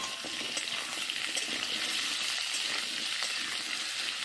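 Pumpkin and potato cubes sizzling in hot oil in a metal kadai (wok), with a steady frying hiss. A metal spatula stirs them and clinks against the pan now and then, most sharply right at the start.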